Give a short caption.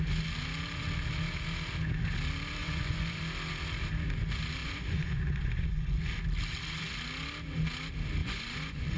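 Demolition derby pickup truck's engine, heard from inside the cab, revved hard up and down over and over.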